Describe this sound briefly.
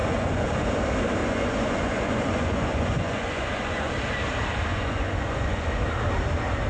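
Boeing 777-300ER's GE90-115B turbofan engines running, a steady loud jet rush with a faint whine.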